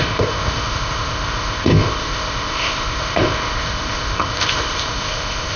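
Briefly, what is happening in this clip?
Wooden spatula and slotted turner tossing stir-fried noodles and vegetables in a wok, knocking against the pan several times.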